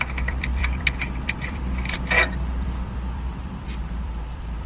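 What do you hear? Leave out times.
Small, scattered clicks and ticks of fingers handling a small electrical switch and its wire ends, coming in short clusters.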